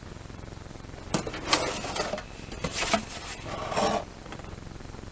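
Lid of a large cardboard model-kit box being lifted and slid off, rubbing and scraping in three short bursts over a faint steady hum.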